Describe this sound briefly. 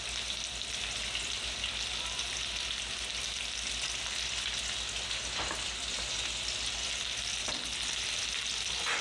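Chicken pieces frying in oil in a cast-iron skillet, a steady sizzle.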